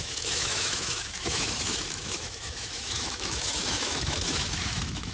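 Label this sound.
plastic bag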